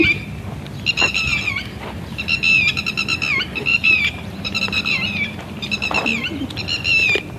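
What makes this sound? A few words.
animal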